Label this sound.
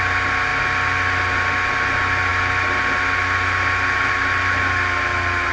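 electrical hum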